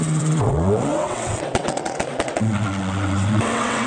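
Modified car engines revving hard. About half a second in the pitch climbs steeply, a burst of sharp crackles follows, then an engine is held at steady high revs, stepping up once, as a Skoda Octavia estate does a tyre-smoking burnout.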